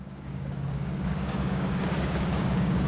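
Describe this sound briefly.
Inboard engines of a Cruisers Yachts 540 Sports Coupe motor yacht under way, a steady low drone, over the rush of water from its hull and wake.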